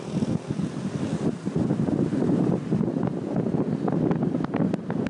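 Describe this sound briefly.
Wind buffeting the microphone of a moving vehicle, an uneven gusting rush over dull road and engine noise.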